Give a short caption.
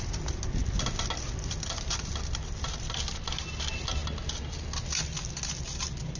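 Hands rubbing and pressing a wet spice marinade into a raw leg of lamb in a steel tray: soft squelching and rubbing, with scattered light clicks and taps against the metal.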